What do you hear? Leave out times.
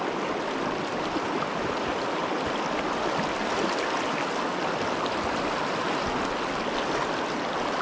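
Fast, shallow river water rushing steadily over rocks and stones.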